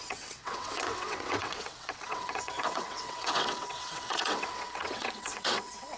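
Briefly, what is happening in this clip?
Radio-controlled scale rock crawlers working over rocks: a steady high electric-motor whine from the drivetrain, with clicks, scrapes and knocks as tyres and chassis meet the rock.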